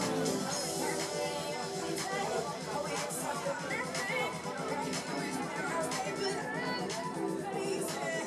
partying people at one of the most famous bars/clubs in berlin
the city, the country & me: may 25, 2015
Berlin, Germany, 25 May 2015, ~02:00